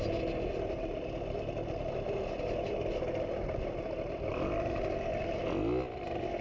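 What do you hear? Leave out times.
1977 Puch Pinto moped's single-cylinder two-stroke engine running steadily under way.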